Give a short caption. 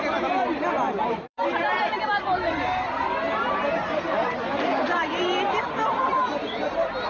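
Chatter of a crowd: many people talking over one another.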